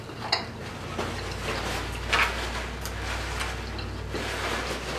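Close-miked chewing of a mouthful of leafy salad: scattered soft crunches and mouth clicks, with sharper crunches about half a second and a little over two seconds in, over a low hum that starts about a second in.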